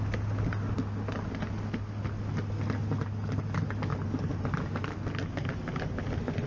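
Motorcycle riding at a steady pace, heard from the rider's helmet camera: a steady low engine drone under road and wind noise, with many short ticks.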